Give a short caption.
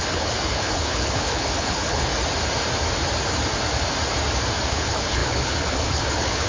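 Steady low rumble and rushing air of a running Trane 90-ton rooftop HVAC unit, its fans moving air through the ductwork.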